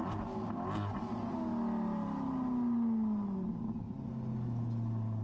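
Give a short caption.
Chevrolet C8 Corvette's V8 blipped from idle several times in quick succession, with sharp pops on the first few blips.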